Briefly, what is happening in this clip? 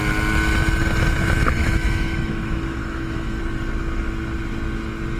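TL-32 Typhoon ultralight's engine and propeller running steadily while it taxis on grass, heard from inside the open cockpit.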